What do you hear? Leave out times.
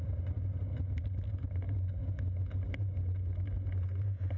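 Wind buffeting and road vibration on a seat-post-mounted GoPro Hero 2 in its housing while a bicycle rides along, heard as a loud, steady low drone.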